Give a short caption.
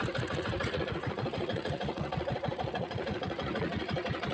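Small engine of a motorized outrigger fishing boat (bangka) running steadily, its evenly spaced firing pulses giving an even beat.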